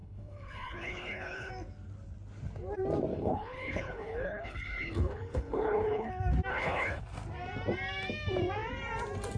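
Several domestic cats meowing over one another in a steady chorus of overlapping calls, starting about half a second in: cats begging for food at feeding time. Two sharp knocks sound in the middle.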